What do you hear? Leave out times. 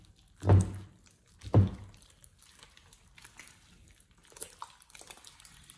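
Hands kneading and squeezing wet slime in a glass bowl: irregular squelches and pops.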